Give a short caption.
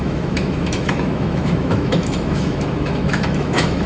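Light, irregular clicks and taps of metal strut parts being handled and fitted by hand on a strut clamped in a spring compressor, over a steady low hum.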